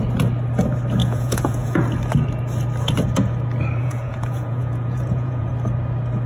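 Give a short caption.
Scattered light clicks and knocks of a new Silverado intermediate steering shaft and its rubber boot being worked up into place between hoses and the firewall, over a steady low hum.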